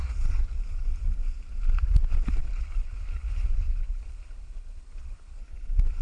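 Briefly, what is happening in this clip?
Wind buffeting the microphone of a camera carried by a downhill skier, a steady low rumble, with the hiss and scrape of skis on snow coming and going with the turns.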